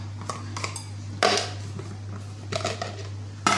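Metal spoon clinking and knocking against kitchenware while spices are handled, a string of short sharp clinks, a few ringing briefly, with the strongest about a second in and near the end. A steady low hum runs underneath.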